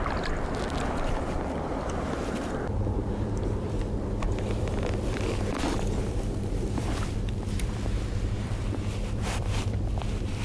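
Outdoor lake sound with a steady low drone from about two and a half seconds in, and one sharp click about five and a half seconds in as a spinning rod and reel are handled for the next cast.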